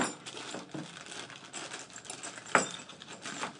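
Small hard parts and tools being handled on a chainsaw. A sharp knock comes right at the start, then light metallic jangling and clicking, with one sharper click about three-quarters through.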